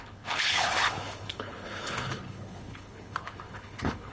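Light workbench handling noises: a short rubbing hiss about half a second in, a few small clicks, and a dull knock near the end, as tools and parts are handled during soldering work on an amplifier's sockets.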